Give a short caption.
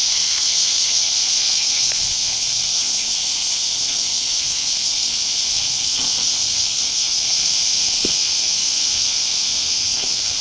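Steady, high-pitched drone of an insect chorus from the riverside trees, with a few faint ticks and one short rising squeal late on.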